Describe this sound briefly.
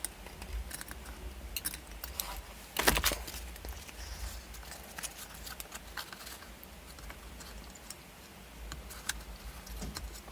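Scattered small clicks, taps and leather rustling as a leather liner and strap are handled and fitted into a polished steel helmet shell.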